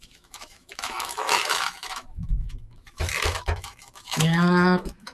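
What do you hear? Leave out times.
Plastic wrap being torn and peeled off a small takeout container, in several crinkling, tearing bursts.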